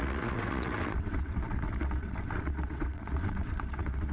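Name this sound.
kart engine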